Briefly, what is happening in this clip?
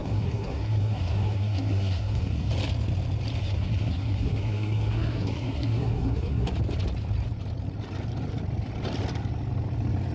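Quad bike engine running steadily as it is ridden.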